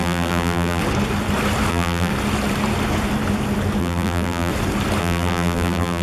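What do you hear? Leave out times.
Steady low drone of ship engines in a harbour channel, over the rush of wind and water washing against the breakwater's concrete tetrapods.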